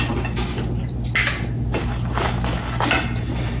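Close-up wet eating sounds from boiled crawfish: scattered smacks and clicks of shells being peeled and meat being sucked, with a longer sucking sound about one and a half seconds in.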